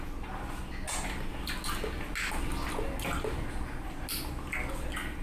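Wet mouth sounds of a person eating rambutan flesh: chewing, lip-smacking and squelchy clicks, coming irregularly about once a second.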